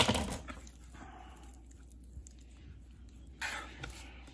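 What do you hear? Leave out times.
Knife cutting raw lamb on a wooden cutting board: a few short scrapes and knocks of the blade and meat against the board.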